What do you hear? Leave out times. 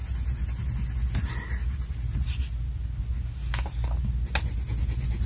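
A white colored pencil scratching and rubbing on coloring-book paper in continuous, faint strokes, layering white over blue to lighten and blend it. A steady low hum runs underneath, with a few faint knocks.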